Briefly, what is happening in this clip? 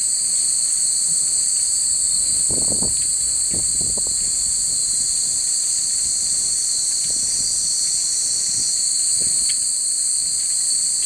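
A loud, steady, high-pitched chorus of insects.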